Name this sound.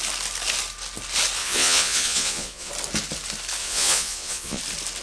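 plastic film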